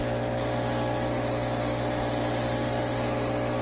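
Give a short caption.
Little Wonder Optimax walk-behind blower running steadily, its small engine and fan blowing pine needles across the ground.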